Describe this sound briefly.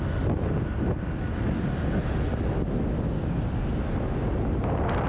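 Strong wind buffeting the microphone: a loud, steady rush of noise, heaviest in the low end.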